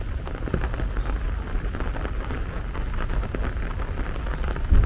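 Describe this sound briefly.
Steady rain falling.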